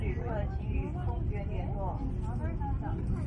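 Inside a parked airliner's cabin: a steady low rumble of cabin noise, with other passengers' voices talking over it.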